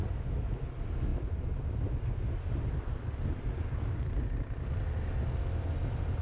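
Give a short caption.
Motorcycle engine running while riding, with heavy wind buffeting on the microphone.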